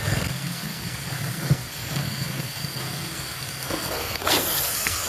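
Ryobi Zeus HP 2000 spinning reel being cranked steadily, a low whirring rumble as line is wound in. A brief rush of noise about four and a half seconds in.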